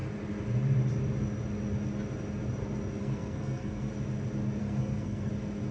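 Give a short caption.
Kone EcoDisc lift car travelling down, a steady low hum throughout.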